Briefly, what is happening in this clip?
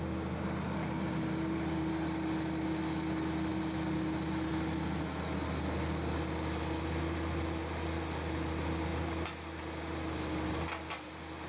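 Bobcat mini excavator's diesel engine running.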